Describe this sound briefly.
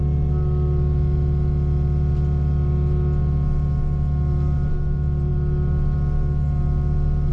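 Excavator diesel engine running steadily at a constant speed as the machine works, with a few faint clicks.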